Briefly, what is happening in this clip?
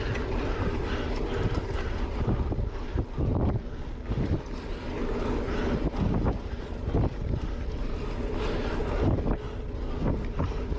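Wind rushing over the microphone of a bicycle ridden fast on asphalt, with steady tyre noise and frequent short knocks and rattles from the bike.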